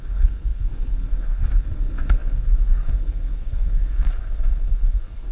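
Wind rumbling steadily on the microphone, with a few faint clicks.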